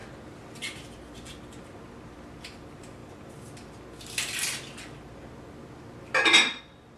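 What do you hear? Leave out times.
Cookware and utensils clinking and knocking at the stove.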